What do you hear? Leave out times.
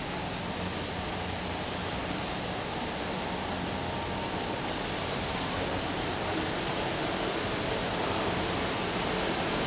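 Tissue paper making machinery running: a steady rushing mechanical noise with a low hum, slowly getting louder.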